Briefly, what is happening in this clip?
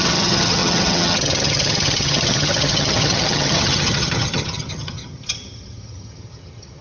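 Robin G350L small petrol engine running steadily on test.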